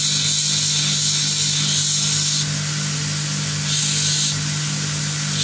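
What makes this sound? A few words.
belt grinder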